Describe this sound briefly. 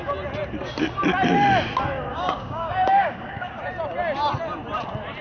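Shouts and calls from players and spectators at an outdoor soccer game, coming in short bursts.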